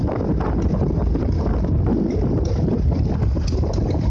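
Heavy wind buffeting the microphone on a moving motorcycle sidecar, a loud steady rumbling rush with the vehicle's running noise underneath.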